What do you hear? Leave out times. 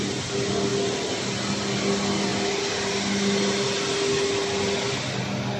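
Steady hum of factory machinery, electric motors or fans running, with an even low drone and a higher tone above it.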